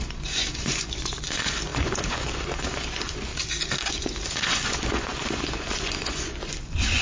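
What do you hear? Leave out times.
Freshly dyed gym chalk blocks crumbled and crushed by hand: irregular crisp crunches and crackles of breaking chalk and powder.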